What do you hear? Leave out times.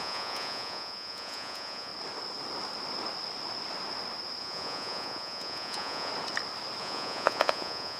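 Small waves washing onto a sandy beach.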